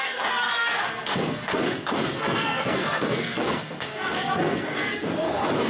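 Wrestlers' feet and bodies hitting the wrestling ring's canvas: a rapid run of sharp thumps, about two a second, with shouting voices over them.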